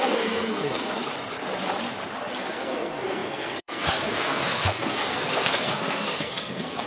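Feet wading and splashing through shallow floodwater, a steady wash of water noise. It breaks off abruptly about three and a half seconds in and comes back louder and brighter.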